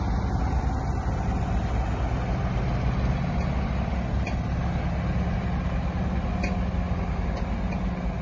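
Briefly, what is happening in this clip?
Heavy truck's diesel engine running steadily at low revs.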